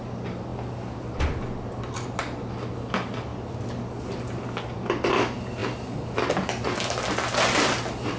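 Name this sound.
snack bag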